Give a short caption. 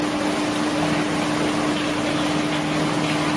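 Steady machine hum.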